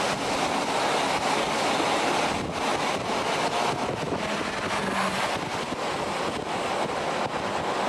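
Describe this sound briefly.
Bernina Express train running, heard through an open carriage window: a steady running noise.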